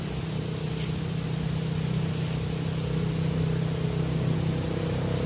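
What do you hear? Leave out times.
A motor vehicle's engine running steadily, gradually getting louder.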